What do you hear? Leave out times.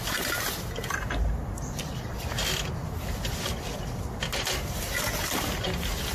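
Scattered small clicks and rustles of pliers and electrical cable being handled while wiring a streetlight ballast.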